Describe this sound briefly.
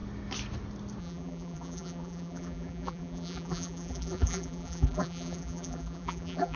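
Two dogs play-mouthing.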